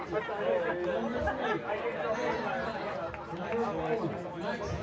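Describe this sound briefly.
Many people's voices chattering at once, overlapping and indistinct.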